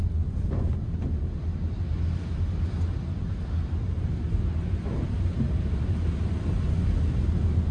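Steady low road and engine drone inside a moving Toyota Calya's cabin, with one sharp click shortly after the start.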